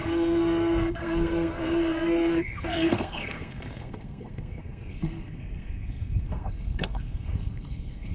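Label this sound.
buzz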